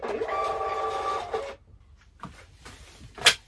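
Munbyn 4x6 thermal label printer running for about two seconds with a steady whine as it feeds out a shipping label, then stopping. A single sharp click follows near the end.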